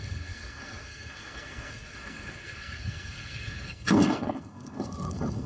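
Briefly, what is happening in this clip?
A firework salute's fuse hissing steadily inside a pumpkin.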